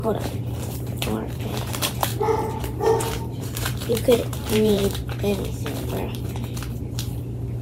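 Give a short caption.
Rustling and crinkling of clothes and bags being handled while packing, with a steady low hum throughout.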